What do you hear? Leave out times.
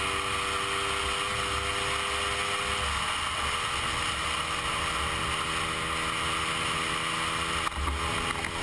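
Lambretta scooter's 225 cc two-stroke engine (AF Rapido kit with a Rayspeed exhaust) running under way, with wind rush over the microphone.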